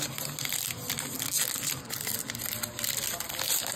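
Baseball card pack wrappers crinkling and cards being handled, a run of short, irregular crackles and rustles.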